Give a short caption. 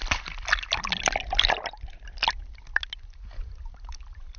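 Water splashing and sloshing right at a dog-mounted GoPro as a border collie swims, over a constant low rumble of water buffeting the camera.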